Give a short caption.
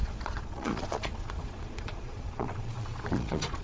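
Hands working a rope halyard on a small wooden sailboat: scattered light knocks and rustles over a steady low rumble of wind.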